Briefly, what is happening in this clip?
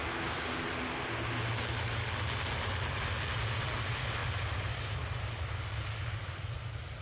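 Airliner engines running, a steady rumble and whine.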